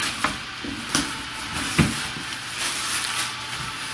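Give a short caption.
Sealed cardboard box being handled and turned over by hand on a tabletop: scattered knocks, taps and brief rustles of cardboard.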